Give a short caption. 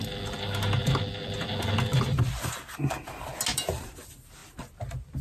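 Electric sewing machine stitching through a faux leather panel with a layer of headliner foam beneath it, basting the foam in place.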